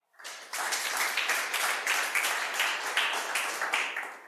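Audience applauding, many hands clapping together. It starts about a third of a second in and dies away just before the end.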